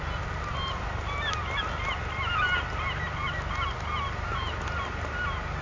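A flock of birds calling: many short, overlapping calls that bend up or down, busiest in the middle, over a steady low rumble.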